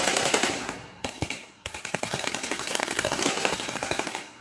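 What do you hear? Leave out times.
Small-arms fire from a line of soldiers shooting together.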